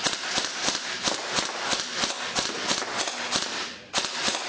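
Krytac Kriss Vector electric airsoft gun firing a long string of shots, sharp cracks about three a second. There is a short break about four seconds in before it fires again.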